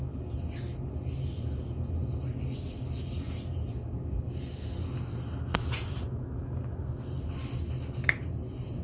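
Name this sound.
rubbing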